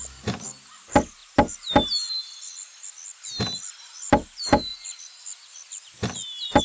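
Hammer knocking on wood in quick groups of two or three strokes, nine in all, over faint high chirping in the background.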